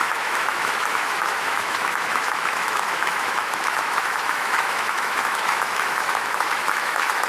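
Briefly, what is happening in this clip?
Large audience clapping in a long, steady ovation, dense and unbroken.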